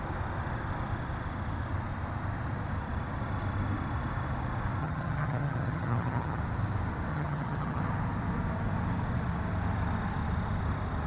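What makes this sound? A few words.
motor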